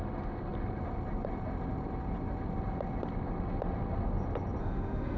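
A car driving on an asphalt road, heard from inside the cabin: steady engine and tyre noise, with a handful of sharp clicks at irregular intervals.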